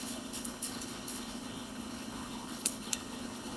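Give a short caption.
A spoon knocking and scraping against a glass mixing bowl as a thick creamy mixture is scraped out.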